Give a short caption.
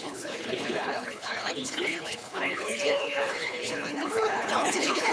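Background chatter: people talking in a large room, no voice clear enough to make out words.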